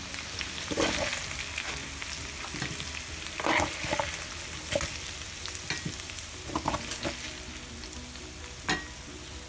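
Chicken wings sizzling in hot oil in a frying pan while they are lifted out with a metal slotted spoon, with several sharp clinks of the spoon against the pan and plate, the loudest a little under three and a half seconds in.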